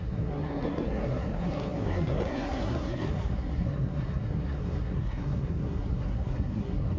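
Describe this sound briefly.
Dodge Challenger Scat Pack's 392 Hemi V8, heard from inside the cabin.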